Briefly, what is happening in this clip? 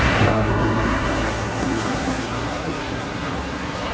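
Steady engine and machinery noise, typical of a crane and heavy vehicles at work on a construction site.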